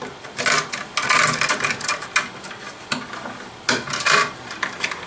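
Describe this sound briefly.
Hands working electrical cable and wires into a plastic electrical box: irregular bursts of sharp clicks, taps and rustling, with quiet stretches between them.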